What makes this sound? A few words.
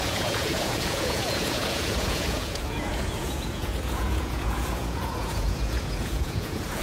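stream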